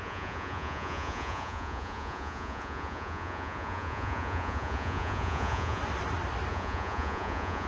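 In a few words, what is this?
ambient noise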